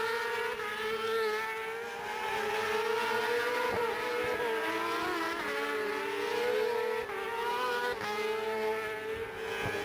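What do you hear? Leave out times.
Pack of superbike racing motorcycles at high revs, many engines overlapping in a continuous, loud drone whose pitch wavers up and down as the bikes accelerate and pass.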